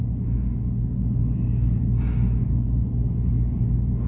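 Steady low room hum with no speech, and a soft breath heard as a faint hiss about two seconds in.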